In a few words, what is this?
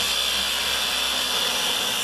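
angle grinder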